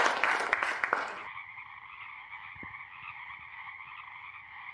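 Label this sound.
applause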